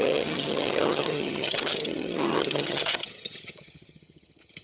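Husqvarna TE 250 dirt bike crashing: the engine revs unevenly while loud impacts and scraping of bike and rider on rock come about one, two and three seconds in. Just after three seconds the engine sound drops away suddenly as the bike goes over the cliff edge, leaving only faint ticks of falling stones.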